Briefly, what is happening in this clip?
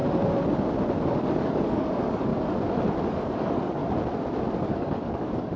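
Mitsubishi Pajero driving, its engine and road noise mixed with wind buffeting the microphone. Steady throughout.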